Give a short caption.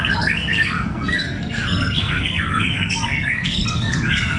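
Many caged white-rumped shamas singing at once: a dense, continuous chorus of quick, overlapping whistled phrases and notes.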